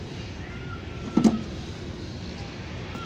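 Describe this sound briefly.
Auto rickshaw engine running with a steady low rumble.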